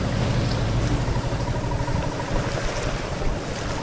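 Sailing yacht under way with its engine running steadily, wind buffeting the microphone.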